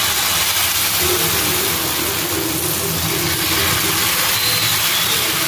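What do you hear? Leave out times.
Maida-and-onion dosa batter sizzling steadily on a hot flat pan as it is poured and spreads out.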